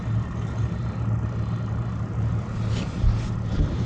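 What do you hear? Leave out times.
Boat motor humming steadily at a low pitch.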